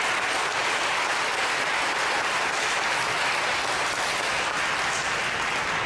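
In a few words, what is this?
applause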